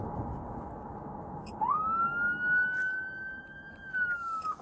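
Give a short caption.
Police cruiser siren heard from inside the car.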